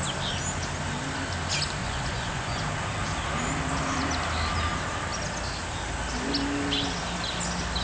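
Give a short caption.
Forest birds calling.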